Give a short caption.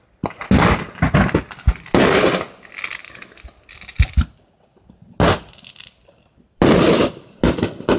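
Fireworks going off.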